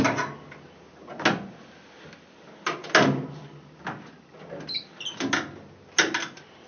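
Sharp knocks and clanks of metal on the stainless-steel commercial dishwasher as it is worked by hand with a squeegee, about eight strikes at uneven spacing, with a brief high squeak about four and a half seconds in.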